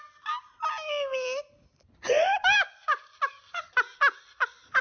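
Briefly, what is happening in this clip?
A woman's voice making a series of short, clipped vocal yelps, like clucking or laughing, in two runs separated by a short pause.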